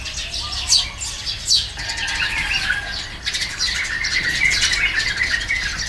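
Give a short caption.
Oriental white-eyes and sparrows calling together: a dense run of short, high chirps over a rapid twittering chatter that comes and goes in stretches, with a few short lulls.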